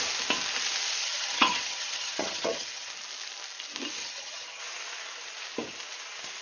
Rodenkirchen, Köln, Deutschland - cologne, rodenkirchen, simple, cooking
Inside the simple company kitchen. The sound of a gas stove ignition followed by the sound of hot oil and mashed vegetable ingreedients.
soundmap nrw - social ambiences and topographic field recordings
Cologne, Germany